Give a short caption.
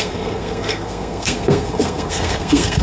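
Wooden boards being handled on a wooden workbench: scattered light knocks and clicks as they are set down and butted together into a glued box frame, with a few brief scrapes as they slide on the bench top.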